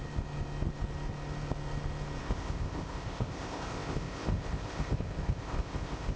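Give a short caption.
Motorboat engine running steadily at speed, with wind noise on the microphone; late on, the engine note rises and holds higher.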